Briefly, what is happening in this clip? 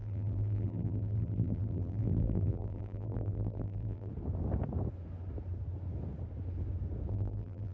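Boat engines running with wind buffeting the microphone and water rushing past the hull, a steady low hum under rushing noise.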